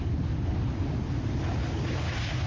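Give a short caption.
Jet engines of a Royal Air Maroc Boeing 737-800 (CFM56 turbofans) on the landing rollout.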